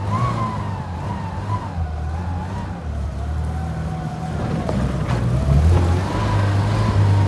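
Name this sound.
truck engine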